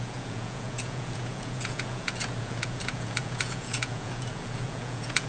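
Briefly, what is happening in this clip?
Steady low hum of kitchen machinery.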